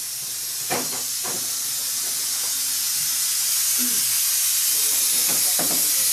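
A loud, steady hiss that slowly grows louder, with a few faint brief sounds under it.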